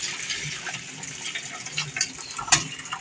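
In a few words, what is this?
pouring water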